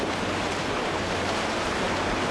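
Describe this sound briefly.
Outboard-powered center-console boats running through rough inlet water: a steady engine drone under the rush of wake, spray and breaking surf, with wind buffeting the microphone.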